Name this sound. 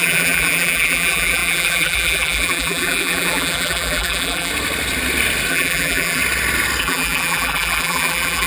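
underwater noise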